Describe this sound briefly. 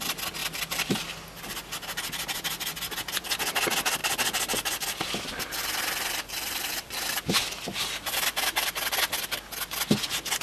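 Hand nail file rasping against the sides of a gel nail extension in quick back-and-forth strokes, narrowing the nail.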